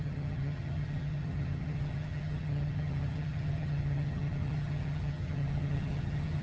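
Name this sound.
fan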